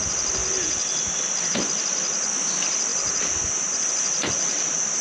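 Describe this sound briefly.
Crickets and other insects making a steady high-pitched drone.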